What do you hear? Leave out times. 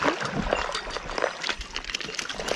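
Water splashing and sloshing with many small splashes, as a hooked rainbow trout thrashes in shallow water and is brought into a landing net.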